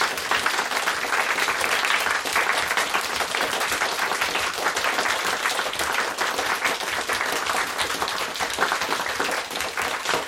Sound effects > Human sounds and actions
Applause bus
applause, cheer, clap, crowd, FR-AV2, freesound20, indoor, mixed, NT5, processed, Rode, solo-crowd, Tascam, XY